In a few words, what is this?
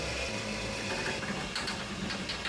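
liftgate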